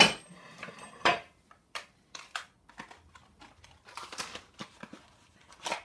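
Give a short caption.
Metal crane scale being handled and set down in foam packaging.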